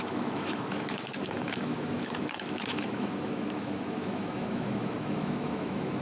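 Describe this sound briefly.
A steady low machine hum.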